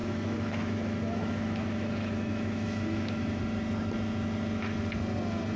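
Steady mechanical hum with a constant low tone, and a few faint clicks scattered through it.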